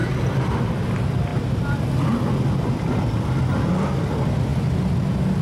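Late model stock car engines running on the track, a steady low rumble.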